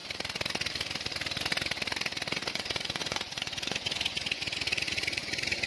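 Single-cylinder diesel 'dugdugi' engine running steadily with rapid, even exhaust beats as it drives a tube-well pump, over the steady rush of water pouring from the discharge pipe into a concrete tank.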